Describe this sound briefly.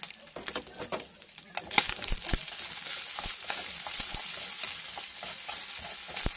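Pork cubes sizzling in oil in a metal wok.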